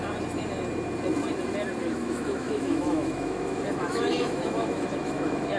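Inside a 2014 NovaBus LFS articulated hybrid bus: the Cummins ISL9 diesel and Allison EP50 hybrid drive keep up a steady low hum with a thin constant high tone, under passengers talking. A louder, high-pitched voice rises above the chatter about four seconds in.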